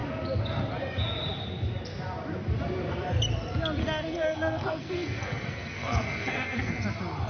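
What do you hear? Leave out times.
A basketball bouncing on a hardwood gym floor, with voices echoing around the hall.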